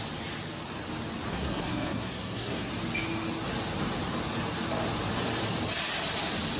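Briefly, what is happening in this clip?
PET preform injection moulding machine running with its take-out robot.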